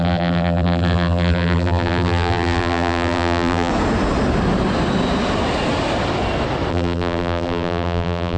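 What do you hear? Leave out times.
A C-17A Globemaster III's four Pratt & Whitney F117 turbofan engines on landing approach, flying low overhead.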